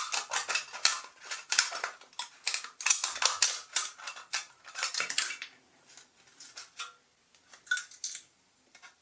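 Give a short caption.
A thin aluminium drink can being cut apart with a craft knife and scissors.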